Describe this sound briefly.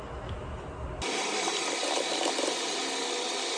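A few faint laptop keyboard taps over a low rumble.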